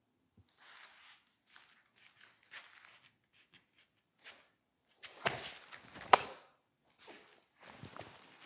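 Bare feet stepping and shuffling on foam jigsaw mats, with cloth of the karate gi rustling, and two sharper slaps about five and a half and six and a half seconds in as the partners close and grapple.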